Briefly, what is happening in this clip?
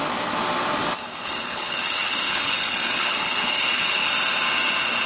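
Small Kalamazoo belt sander running steadily.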